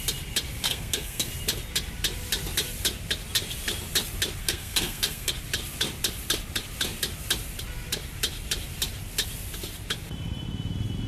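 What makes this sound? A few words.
wok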